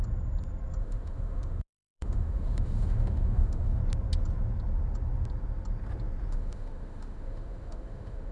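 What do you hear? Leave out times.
Steady low rumble of a car's engine and tyres heard from inside the moving car.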